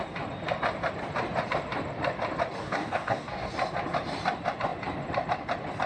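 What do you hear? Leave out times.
A passenger train's coaches rolling past, their wheels clattering over the rail joints in a quick, steady rhythm.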